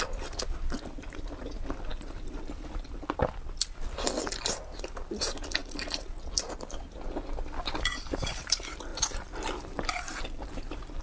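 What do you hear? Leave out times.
Close-miked eating of braised pork and glass noodles: wet chewing, sucking and lip smacks, with irregular sticky clicks throughout.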